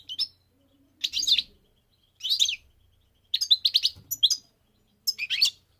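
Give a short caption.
European goldfinch singing: phrases of rapid, high chirps and trills with short pauses between them.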